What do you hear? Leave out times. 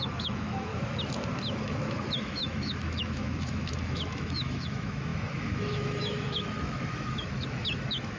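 Chickens feeding from a steel bowl of rice, with many short high chirps scattered throughout and a few sharp pecking clicks.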